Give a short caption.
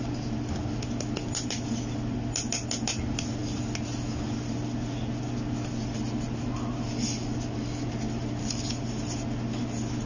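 Scattered light clicks and taps of small plastic toy pieces being handled, some single and some in quick runs of three or four, over a faint steady hum.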